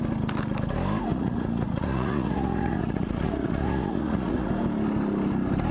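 Yamaha RX100's two-stroke single-cylinder engine revving up and down several times as the motorcycle is ridden slowly over rough, rocky ground.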